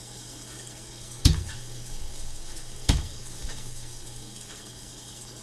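Two sharp knocks about a second and a half apart, with a rustling noise around and after them, over a steady low electrical hum: handling noise at the desk near the microphone.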